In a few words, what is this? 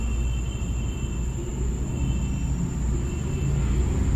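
background rumble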